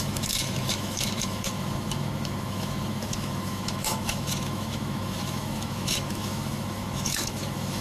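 Gloved hands threading 16 mm film through the rollers and guides of a flatbed film editing table: scattered clicks and snaps of film and metal parts, the sharpest about three and a half seconds in and twice near the end, over a steady low hum.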